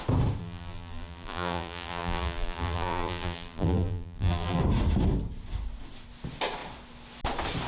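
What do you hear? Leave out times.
Irregular knocks and thumps of items being handled and set down on a wooden kitchen countertop and cabinets.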